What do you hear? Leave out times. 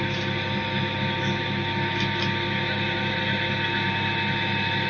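Steady electrical mains hum made of several constant tones, with a couple of faint ticks.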